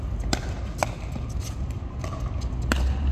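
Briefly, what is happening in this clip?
Pickleball rally: sharp pops of paddles striking the plastic ball and of the ball bouncing on the hard court, about a dozen at an irregular pace, over a low background rumble.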